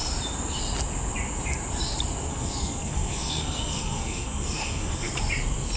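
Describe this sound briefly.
Insects droning in one continuous high tone, with many short bird chirps throughout and a low steady rumble underneath.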